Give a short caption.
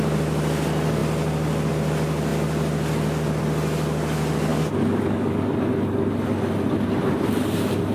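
Fishing boat's engine running steadily at cruising speed, with the rush of water and wind on the microphone.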